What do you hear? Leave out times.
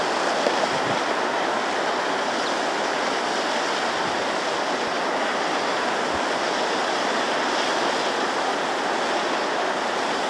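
Steady, even rushing noise of the open mountainside.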